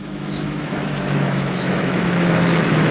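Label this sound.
car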